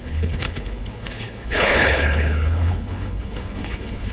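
Computer keyboard keystrokes, a few scattered clicks, with a breathy exhale lasting about a second, starting a little under two seconds in.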